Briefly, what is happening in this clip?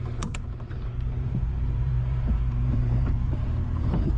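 Scattered sharp clicks and taps of wires and terminal parts being handled in the wiring compartment of a ChargePoint EV charger, over a steady low hum.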